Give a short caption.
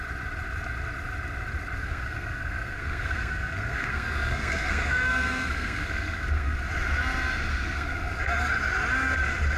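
Two-stroke race snowmobile engines running at idle in a staging line.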